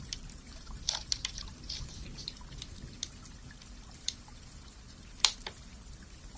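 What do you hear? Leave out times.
Close-miked ASMR trigger sounds: scattered soft clicks and ticks from an object being handled.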